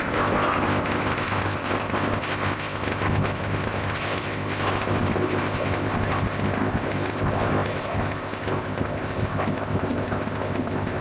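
Wind rushing over the microphone of a camera on a moving motorbike: a steady, dense rush of noise with small surges, in which no engine note stands out.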